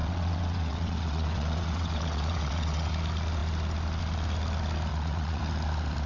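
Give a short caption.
Ford Tri-Motor's three radial engines running at low power with a steady drone.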